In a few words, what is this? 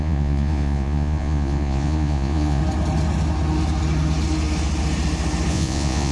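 freight train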